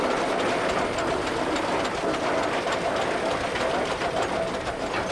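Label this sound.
machine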